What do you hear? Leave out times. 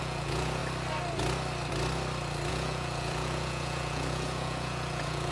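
9.5-horsepower gasoline engine of a portable mini backhoe running steadily and driving its hydraulic pump while digging, its pitch wavering slightly under load. Many short clicks and knocks sound throughout.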